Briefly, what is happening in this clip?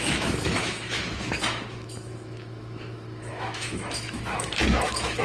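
A bullmastiff and a puppy playing on a hardwood floor.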